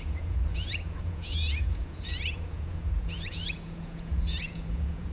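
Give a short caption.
Small birds chirping.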